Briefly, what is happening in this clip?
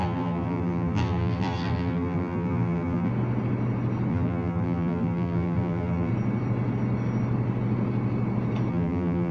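Flatbed tow truck's engine running steadily, a low hum, while the winch pulls a car up the tilted bed.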